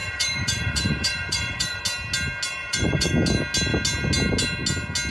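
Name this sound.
crossing bell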